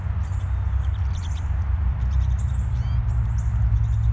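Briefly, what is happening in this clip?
A flock of pine siskins calling: many short, high chirps, one after another and often in quick clusters, over a steady low rumble.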